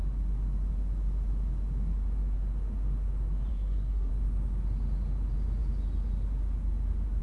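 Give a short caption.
Outdoor ambience: a steady low rumble, with faint high bird chirps a few times.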